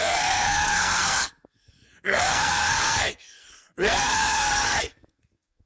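Three harsh, distorted vocal screams in the extreme-metal style, each lasting a little over a second with short gaps between, unaccompanied by instruments.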